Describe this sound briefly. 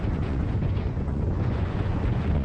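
Onboard sound of a Sodi rental kart racing flat out: its engine running steadily under heavy wind noise on the mounted camera's microphone.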